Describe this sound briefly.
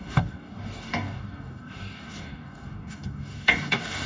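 Hand tools clinking and scraping against metal on a car's underside while a socket is worked up by the engine's starter. There are several sharp clinks.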